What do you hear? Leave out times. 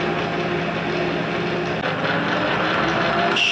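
Metal lathe spinning up and running steadily with a workpiece in its four-jaw chuck.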